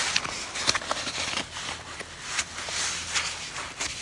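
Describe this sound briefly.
A leather jacket being rubbed and squeezed by hand close to the microphone: continuous rustling with many small crackles, louder in stretches as the grip changes.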